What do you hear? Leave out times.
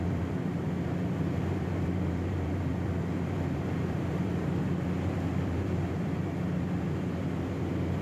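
Cabin noise of a DHC-3 Turbine Otter in flight: the GE H80 turboprop and its propeller running steadily, a loud, even drone with a low hum.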